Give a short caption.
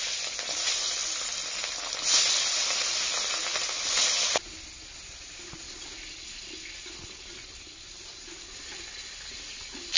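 Fish pieces frying in hot oil in an iron kadai, a steady sizzle with some spatula stirring.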